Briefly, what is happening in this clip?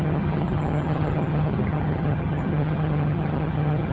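Steady distant rumble of a Trenord passenger train rolling across an iron truss bridge deck.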